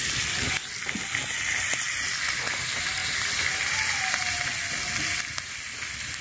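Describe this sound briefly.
Pieces of spice-marinated fish sizzling steadily as they fry in oil in a pan over a wood fire.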